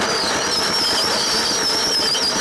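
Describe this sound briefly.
A rail motor car's engine running steadily as it travels along the track.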